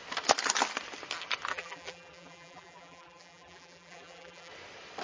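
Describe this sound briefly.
A car tyre crushing objects on asphalt.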